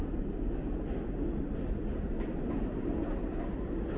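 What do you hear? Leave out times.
New York City subway train running along the station platform: a steady rumble of the moving cars.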